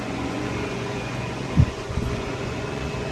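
A steady mechanical hum with several faint held tones in it, and one short low thump about one and a half seconds in.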